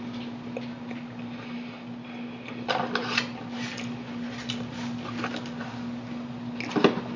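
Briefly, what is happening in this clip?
Close-up eating sounds: a bite of Big Mac being chewed.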